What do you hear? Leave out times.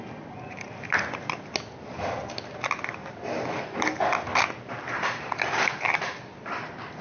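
Plastic Lego bricks clicking and clattering as they are handled and pressed together.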